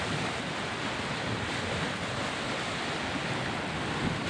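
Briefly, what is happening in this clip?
Ocean waves breaking and washing ashore.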